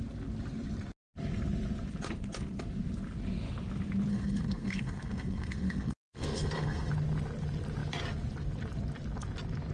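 Wood fire crackling in a grill under a mess tin. About two seconds in, an egg is cracked with two sharp taps on the mess tin, and later chopsticks lightly stir the egg in the tin with small clicks and scrapes.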